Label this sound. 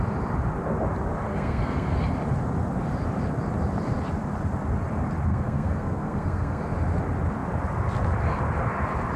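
road traffic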